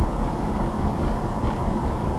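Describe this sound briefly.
Car driving on the road.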